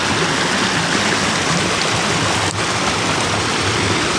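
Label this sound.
stream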